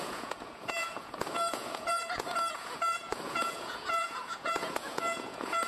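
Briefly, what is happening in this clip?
Aerial fireworks crackling and banging in quick irregular cracks.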